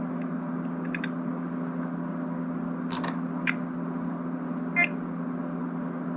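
Steady low hum, with a few faint clicks and short high chirps; the loudest chirp comes about four and a half seconds in.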